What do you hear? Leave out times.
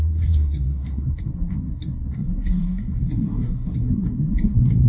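Steady low road and tyre rumble inside the cabin of a BMW i3 electric car driving at speed.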